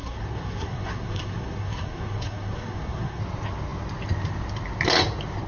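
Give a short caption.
A person chewing food and eating with a fork from a bowl, with scattered small clicks over a steady low hum.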